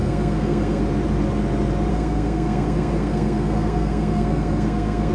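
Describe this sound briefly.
Skid steer engine running steadily at constant speed, with a few brief clicks.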